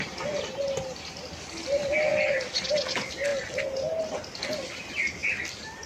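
Doves cooing: a run of short, low, arched coos repeating every half second or so, with smaller birds chirping higher up. A few scrapes and taps of a rake on dry dirt come through between the calls.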